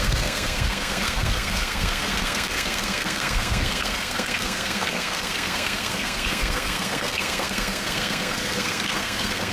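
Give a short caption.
Small waterfall spilling over rocks into a pond, a steady trickling splash of water.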